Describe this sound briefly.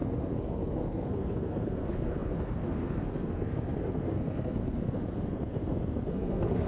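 Wind rushing over the microphone together with the engine and road noise of a Honda motorcycle with sidecar riding at highway speed.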